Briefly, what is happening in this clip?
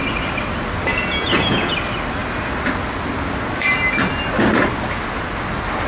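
Several sharp metallic clinks over a steady hiss, three of them ringing briefly with a high, chime-like tone.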